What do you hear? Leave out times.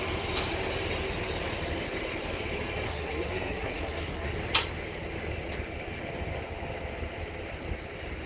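DAF truck's diesel engine running as the car-carrier truck drives up and idles.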